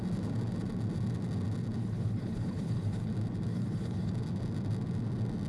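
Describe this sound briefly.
Cabin noise of an Airbus A330-200 climbing out just after takeoff: the engines at takeoff thrust and the rushing air give a steady, loud, deep rumble heard from inside the cabin.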